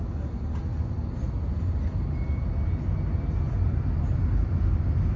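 Low, steady rumble of a passenger boat's engine, growing slightly louder.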